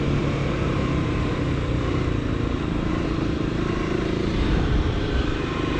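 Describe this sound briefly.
Motorcycle engine running steadily while riding.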